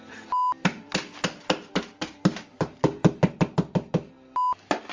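A quick run of slaps as palms beat the bottom of an upturned plastic mixing bowl to knock out the thick cheesecake mass stuck inside. The slaps come about five a second and speed up. Two short high beeps sound, one near the start and one near the end.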